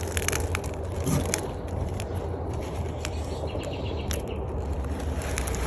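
Outdoor background noise: a steady low rumble with scattered light clicks and rustles.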